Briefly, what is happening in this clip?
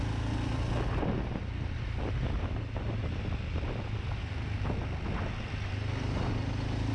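BMW R27's 250 cc single-cylinder four-stroke engine running under way.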